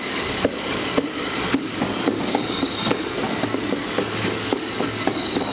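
Passenger train pulling out of the station platform: a steady rumble with repeated sharp clicks, joined about two seconds in by high, steady whining tones.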